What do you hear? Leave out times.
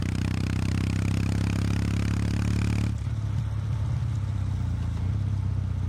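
Kawasaki W800 Street's air-cooled 773 cc parallel-twin engine running through its stock exhaust at around 2,000 rpm on the move, a steady low exhaust note.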